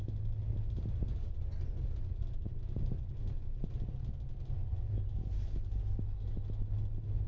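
Moving bus heard from inside the cabin: a steady low rumble of engine and road, with light rattling ticks scattered throughout.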